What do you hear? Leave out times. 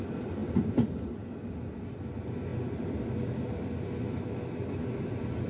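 Intercity passenger train running, heard from inside its rear end: a steady rumble of wheels on track, with a few sharp clacks as the wheels cross rail joints or points.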